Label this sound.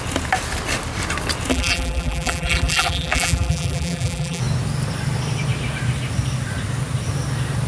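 wood knocks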